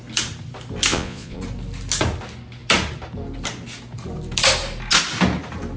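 Plastic mounting flange of a replacement window being bent and snapped off along a scored line: a string of sharp snaps and cracks, about six spread over a few seconds.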